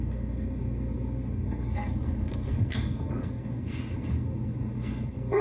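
Rottweiler nosing about in a wicker toy basket with a few light clicks and rustles, then giving one short whine about five and a half seconds in.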